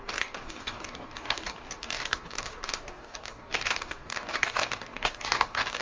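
Plastic bag crinkling and rustling in irregular bursts as a circuit board is stuffed back into it.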